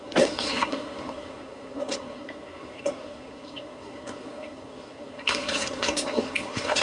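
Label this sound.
book handling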